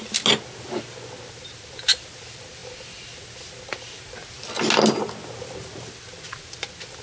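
Small metal tools and knife parts clicking and clinking against each other and the wooden bench as a folding knife is taken apart. The loudest clatter comes about four and a half seconds in, with lighter ticks after it.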